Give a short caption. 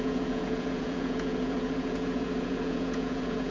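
Steady machine hum made of a few constant low tones, with no change or sudden events.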